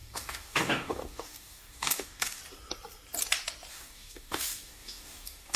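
Footsteps crunching over debris on the floor of a derelict building: irregular steps about one a second, the heaviest about half a second in.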